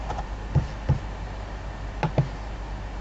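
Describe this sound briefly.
Irregular single clicks of a computer mouse and keyboard.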